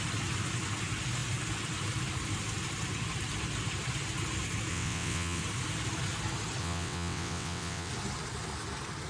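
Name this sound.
engine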